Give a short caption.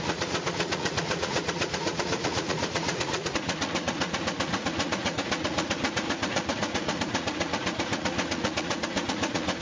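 An engine running steadily with a rapid, even exhaust beat.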